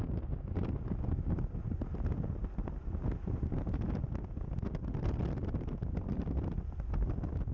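Strong wind buffeting the microphone as it moves at speed, a loud rumbling rush that surges and drops unsteadily, with frequent small clicks and rattles.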